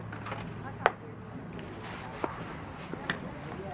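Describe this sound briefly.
Scattered voices calling out over a steady outdoor background at a baseball game.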